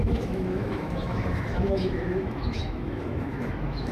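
A pigeon cooing faintly, a few low soft calls over steady outdoor background, with a couple of low thumps just at the start.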